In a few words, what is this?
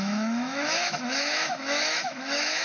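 car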